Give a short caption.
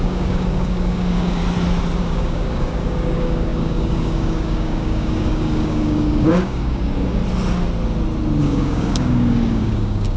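Nissan 350Z's 3.5-litre V6, heard from inside the cabin while driving.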